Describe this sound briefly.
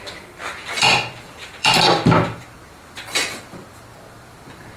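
A metal fork clattering and scraping against a plate, with knocks on a wooden table. There are a few sharp hits.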